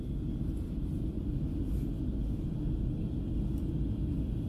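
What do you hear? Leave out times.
Jet airliner cabin noise in flight: the steady rumble and rush of the engines and airflow heard inside the cabin.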